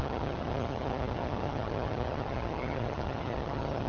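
Steady outdoor wind and water noise, with wind rumbling on the microphone and growing a little stronger about two seconds in.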